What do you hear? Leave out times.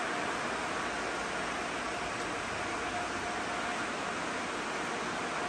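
Car wash spray jets hissing and spattering steadily on a car's roof and windows, heard from inside the car, over the steady hum of the wash tunnel's machinery.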